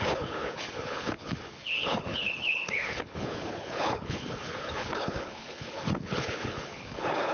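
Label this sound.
bird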